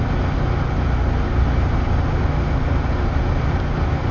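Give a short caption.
Steady low background rumble with no distinct clicks or knocks.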